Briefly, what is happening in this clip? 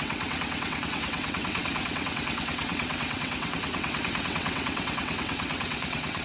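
Homemade belt-driven circular saw ripping a teak beam lengthwise: the blade's steady cutting noise over the engine that drives it, running evenly.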